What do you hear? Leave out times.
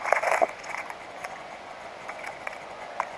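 Peanut shells clicking and rattling as Steller's jays pick peanuts from a pile and shift it, close to the microphone. Scattered single clicks.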